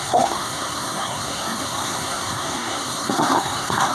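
A man sipping stout from a glass: one short slurp about a third of a second in, then the room goes quiet apart from a few faint mouth and breath sounds near the end.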